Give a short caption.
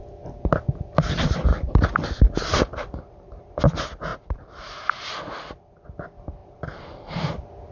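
Irregular clicks, taps and knocks, with a few short rustles, over a faint steady hum.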